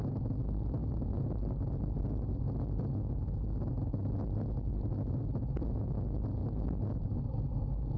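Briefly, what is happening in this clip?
Loud, steady low rumble of wind buffeting the camera microphone, with tyre noise on asphalt, as a road bicycle coasts downhill at about 65–70 km/h.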